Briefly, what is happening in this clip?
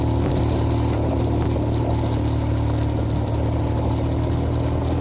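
BMW R1200GS boxer-twin engine running while riding along a dirt road, loud and steady.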